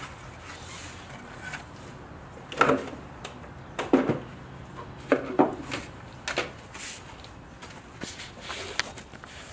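Car center-console parts and hand tools being handled and set down on a wooden workbench: a string of irregular knocks and clunks, the loudest about two and a half and four seconds in.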